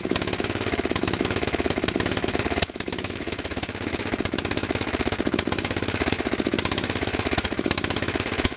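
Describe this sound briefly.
Lombardini LAP 490 single-cylinder petrol engine on a BCS 20000 walk-behind mower, running steadily with a fast, even firing beat.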